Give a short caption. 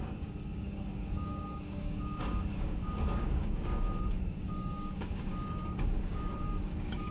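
Hyundai HX220AL excavator's diesel engine running, heard from inside the cab.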